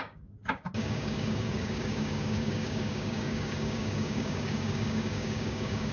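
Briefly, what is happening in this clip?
A knife chopping on a cutting board: irregular runs of sharp knocks, some quick and close together, with short pauses.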